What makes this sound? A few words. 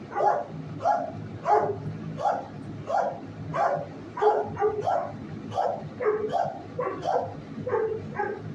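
dog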